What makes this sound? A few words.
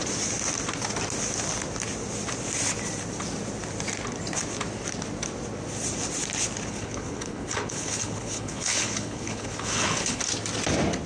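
clay patting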